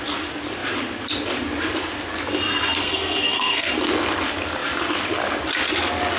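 Close-up eating sounds of pani puri: wet squishing and chewing of the crisp, water-filled fried puri shells. A few sharp cracks or clicks stand out, the loudest about five and a half seconds in.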